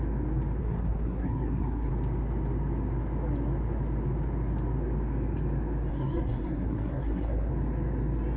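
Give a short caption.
Airliner cabin noise in flight: a steady, deep rumble and rush from the engines and the air streaming past, heard inside the cabin and holding the same level throughout.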